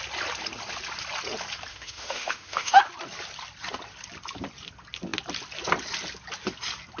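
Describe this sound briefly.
A pug splashing and sloshing through shallow water in a plastic kiddie pool, with short dog noises among the splashes.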